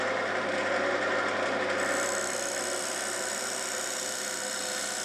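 Wood lathe running while a parting tool cuts a recess into a spinning camphor laurel bowl: a loud, steady scraping hiss over the lathe's hum. The cut gets brighter and hissier about two seconds in.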